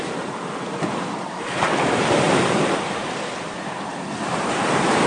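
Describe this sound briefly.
Ocean waves crashing.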